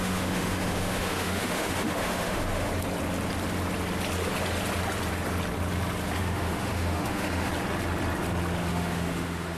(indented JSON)
{
  "title": "Bluffers Park, Scarborough, ON, Canada - Waves of Lake Ontario 1",
  "date": "2019-08-15 15:07:00",
  "description": "Waves breaking against rocks placed to prevent shoreline erosion.",
  "latitude": "43.71",
  "longitude": "-79.23",
  "timezone": "GMT+1"
}